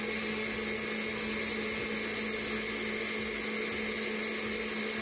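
Electric stand mixer with a whisk attachment running at a steady speed, a continuous motor hum, mixing chocolate cake batter.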